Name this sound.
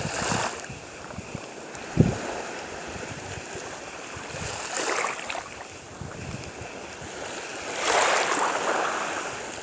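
wind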